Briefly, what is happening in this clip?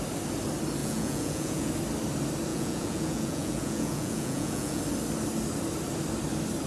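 Gravity-feed spray gun hissing with compressed air as it lays a coat of paint on a car body, the hiss stopping briefly whenever the trigger is released.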